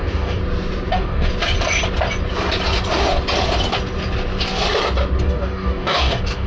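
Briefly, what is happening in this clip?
Loose nuts and bolts being sorted through by hand.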